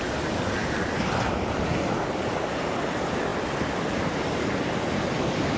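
Ocean surf breaking and washing up a sandy beach in a steady rush of noise.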